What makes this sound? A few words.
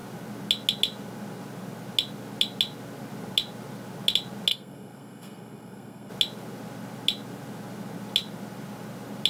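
Geiger counter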